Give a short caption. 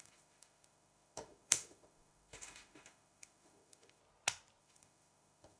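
Plastic K'nex rods and connectors clicking as they are snapped together by hand, with irregular sharp snaps and light handling of the pieces.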